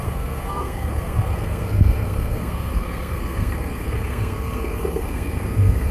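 A steady mechanical hum with two dull low thumps, one about one and a half seconds in and one near the end, and faint muffled voices.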